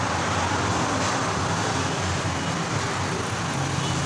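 Steady background noise between spoken sentences: an even hiss with a low hum underneath, with no distinct events.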